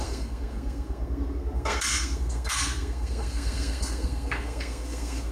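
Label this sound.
knocks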